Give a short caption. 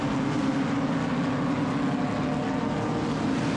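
A field of stock cars racing around a short oval, their engines running hard in a steady, loud din.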